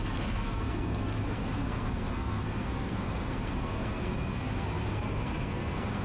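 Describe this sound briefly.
Busy city street traffic: a steady low engine rumble from passing and idling cars, buses and trucks, with a few brief sharp clicks.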